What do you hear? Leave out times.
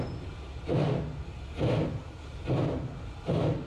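A few sharp metal knocks, like hammer blows on the locomotive's fittings.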